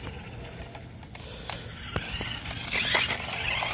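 Battery-powered Adventure Force Trail Chaser RC car running fast over a concrete sidewalk: a wavering electric motor whine with tyre noise and a few sharp clicks, louder from about two and a half seconds in as the car passes close.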